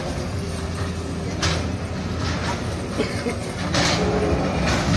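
Heavy diesel demolition machinery running with a steady low rumble, with short sharp bangs about one and a half, four and five seconds in.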